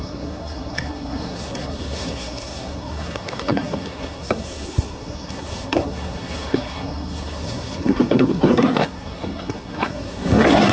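Recoil starter rope on a Wheel Horse 702's single-cylinder cast-iron Kohler engine pulled a couple of times, turning the engine over without it firing, with knocks and clicks around the pulls. The pulls are only to free up and wake the long-idle engine before a real start attempt.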